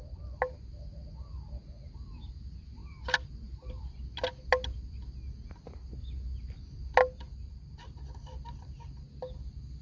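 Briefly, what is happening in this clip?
A neck bell on a grazing water buffalo clanking at irregular intervals, each stroke a short hollow ring. Under it runs a steady high-pitched insect drone and low wind rumble.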